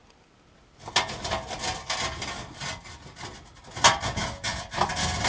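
Irregular scraping and rubbing with small knocks, starting about a second in and loudest near the end. These are parts being handled under the truck while the fuel tank is lowered and its lines are worked loose.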